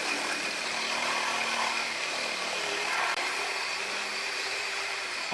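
Reciprocating saw cutting through a steel truck frame rail, running steadily with its blade rasping in the metal.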